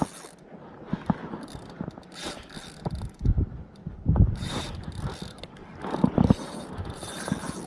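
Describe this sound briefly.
Spinning reel cranked hard against a large fish on the line, a bull red drum: the reel's gears and drag clicking and whirring in uneven bursts.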